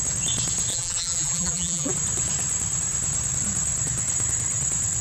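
Insects chirring steadily at a high pitch over a constant low outdoor rumble, with a few faint short chirps or calls about a half and one and a half seconds in.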